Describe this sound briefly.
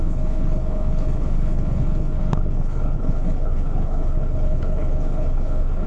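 ACHI IR6500 infrared BGA rework station running while it heats the board to solder-melting temperature: a loud, steady hum with a constant faint whine.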